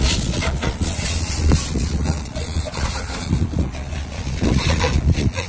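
High-pressure washer jet spraying the tyres and aluminium wheels of a truck trailer: a steady hiss of spray with water spattering off the rubber and metal, dropping a little around the middle.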